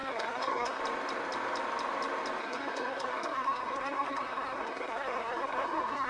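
Metal lathe, run from a frequency converter, turning its three-jaw chuck while the reverse jaws are bored: a steady running whine with regular ticks about three a second, which turn faster and fainter about three and a half seconds in.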